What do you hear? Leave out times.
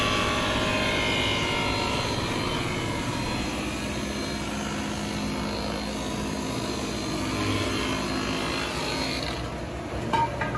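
Sliding table saw running and ripping a hard maple leg blank to final width, the blade cutting steadily through the wood over the motor's hum.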